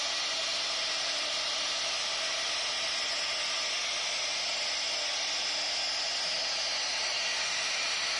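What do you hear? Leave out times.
CNC router spindle running at high speed while its fine carving bit mills a 3D relief into a wooden panel. It makes a steady hissing noise that does not let up.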